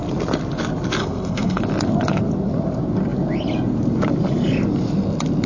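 Domestic cat eating canned wet food from a plastic dish: many small irregular chewing and licking clicks over a steady low background rumble.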